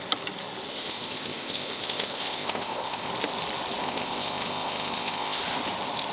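Marinated beef, shrimp and butter sizzling in a frying pan over a propane camp stove: a steady frying hiss with scattered small crackles, getting a little louder about one and a half seconds in.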